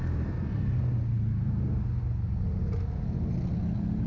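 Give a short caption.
ATV engine running at low trail speed.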